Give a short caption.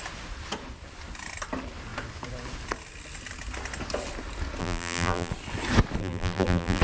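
Hardtail mountain bike ridden along a rough dirt trail.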